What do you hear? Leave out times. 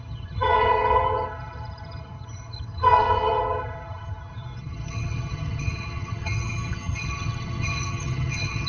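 Diesel freight locomotive sounding its multi-note air horn in about ten blasts, among them a long, long, short, long grade-crossing signal.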